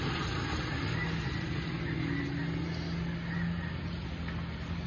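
An engine running with a steady low hum.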